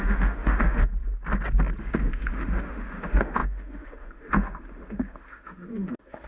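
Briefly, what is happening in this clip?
Water rushing and spraying around a surfboard's nose as it rides a wave, with heavy wind buffeting on the board-mounted camera's microphone.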